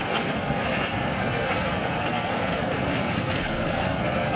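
Geothermal well discharging a jet of steam and hot water sideways from its wellhead pipe beside a drilling rig: a loud, steady rushing hiss.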